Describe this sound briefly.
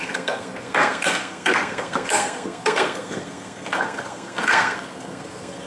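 Metal fasteners and parts clicking and knocking as bolts are set in place.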